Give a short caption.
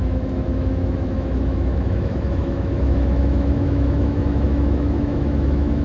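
Volvo B7TL double-decker bus running under way, heard on board.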